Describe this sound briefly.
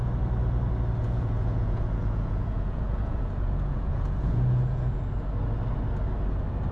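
Road train prime mover's diesel engine running at low speed.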